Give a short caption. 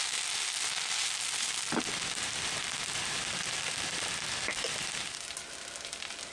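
Rice stir-frying in a hot pan: a steady sizzle.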